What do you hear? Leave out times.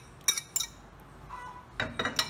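A metal fork clinking and scraping on a ceramic plate as chopped herbs are pushed off into an aluminium pressure cooker, with a wooden spoon knocking in the pot as the stew is stirred. The clinks are sharp and ringing, coming in small clusters.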